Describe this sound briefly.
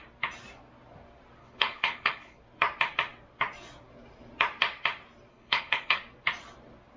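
Kitchen knife slicing mushrooms on a wooden cutting board: quick runs of three to five sharp knocks as the blade hits the board, with short pauses between runs.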